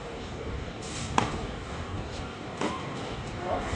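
Tennis racket strings striking a ball twice during a rally, two sharp hits about a second and a half apart, the first the louder, over a steady low background rumble.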